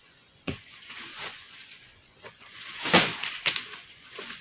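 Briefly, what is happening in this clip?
Cut oil palm fronds being handled and struck: a few sudden sharp strikes.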